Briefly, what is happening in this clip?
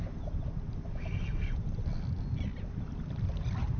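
Wind buffeting an action-camera microphone over open water: a steady low rush with no other clear sound standing out.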